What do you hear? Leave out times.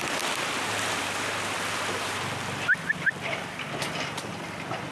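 Dog yelping in quick runs of short, high-pitched yelps, several times over.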